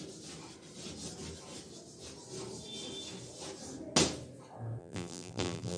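Chalk writing on a blackboard: a run of short, scratchy strokes, with one sharp knock about four seconds in and a lighter one a little later.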